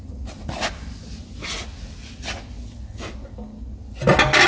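Scattered light knocks and clicks as a car wheel is lifted onto the hub and a wheel bolt is started by hand. A louder, rapid rattle comes near the end.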